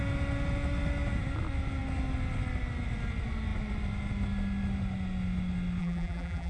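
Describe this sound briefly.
Motorcycle engine running under way, its pitch sinking slowly as it slows, rising, sinking again.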